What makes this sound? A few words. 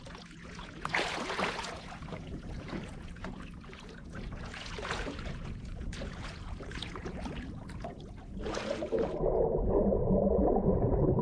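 water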